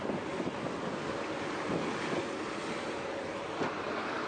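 Wind buffeting the microphone over the rush of a boat's wake churning the water, with the boat's engine running steadily underneath.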